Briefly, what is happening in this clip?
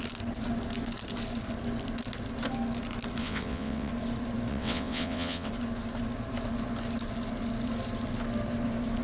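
Kitchen food-preparation sounds: irregular sharp clicks and cracks over a steady low hum.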